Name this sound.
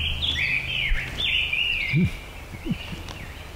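bird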